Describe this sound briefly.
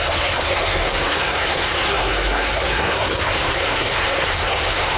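A steady stream of water pouring from a DIY mini submersible pump's outlet pipe and splashing onto wet soil.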